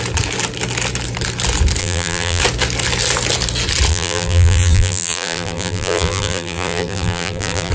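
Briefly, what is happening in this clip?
Crinkling and rustling as pens are handled and packed into a pencil bag.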